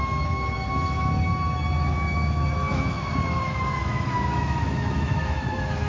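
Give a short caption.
A siren winds up to one high tone, holds it.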